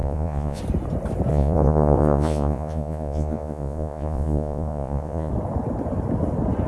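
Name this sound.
ambient noise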